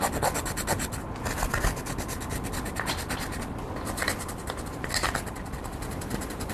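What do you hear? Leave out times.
A plastic stick scraping and crushing pressed eyeshadow in a compact: a dry, crumbly scratching.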